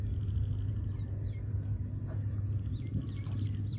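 Small birds chirping in short, repeated, curving notes over a steady low rumble.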